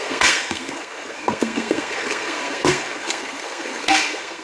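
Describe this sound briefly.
Steady rush of stream water.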